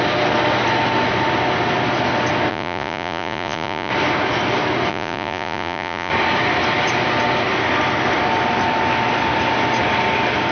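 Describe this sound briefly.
Freight cars of a long train rolling past close by: a steady, loud rumble of steel wheels on the rails with faint rhythmic clicking, and a steady high-pitched tone running through it.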